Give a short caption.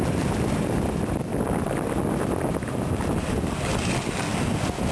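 Inline skate wheels rolling on the concrete deck of a parking garage, a steady rough rumble, with wind buffeting the microphone as the camera moves along.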